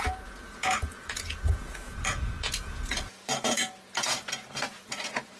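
Metal ladle clinking and scraping against a stainless steel pot and a glass jar while hot tomato sauce is ladled into the jar: a dozen or so short, irregular knocks.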